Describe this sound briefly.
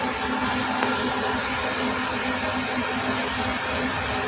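Steady room tone.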